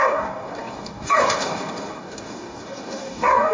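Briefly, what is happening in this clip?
Small Kokoni dog barking.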